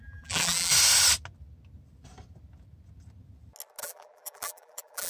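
A cordless power drill/driver runs in one short burst of under a second, spinning out a 13mm shifter-to-transmission bolt. A few light metallic clicks and clinks follow near the end.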